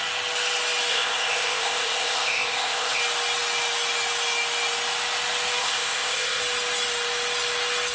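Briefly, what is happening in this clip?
Electric die grinder running with a coarse half-inch Saburrtooth flame burr, grinding and shaping wood with a steady high whine over a rasping noise.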